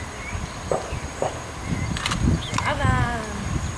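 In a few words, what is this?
voices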